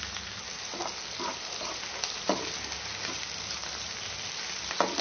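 Chopped onions and curry leaves sizzling in hot oil in a nonstick pan, with a spoon stirring and scraping the pan a few times.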